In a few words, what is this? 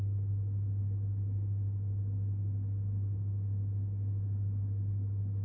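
spoon and pot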